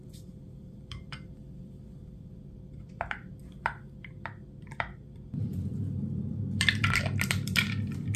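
Stirrer clinking against a drinking glass of coffee five times. About five seconds in, a small handheld frother starts whirring for about three seconds and rattles against the glass, frothing the coffee, then stops abruptly.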